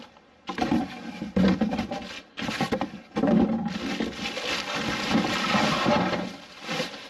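Thin plastic bag rustling and crinkling as it is pulled off an antenna dome in a cardboard box, with the cardboard rubbing. It comes in several bursts, the longest lasting about three seconds from about three seconds in.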